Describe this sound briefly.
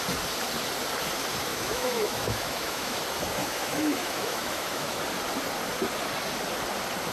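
Steady rushing of water falling at the Dreimühlen waterfall.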